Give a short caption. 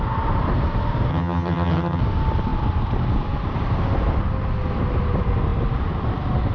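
Wind rushing over the microphone of a moving electric scooter, with a faint motor whine that slowly rises and falls in pitch as the speed changes.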